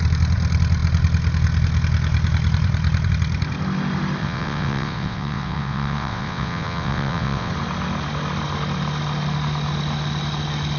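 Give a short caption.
Small taildragger airplane's piston engine running loudly as it taxis on grass.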